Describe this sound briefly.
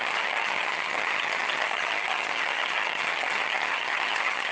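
Audience applauding: steady clapping from many hands, keeping up at an even level.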